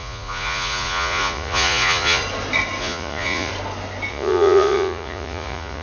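NJ Transit passenger train, led by a Comet cab car and pushed by a GP40FH-2 diesel, running through the station at speed with wheels rushing and clacking over the rails and a few short high squeals. A loud, short horn blast sounds about four seconds in.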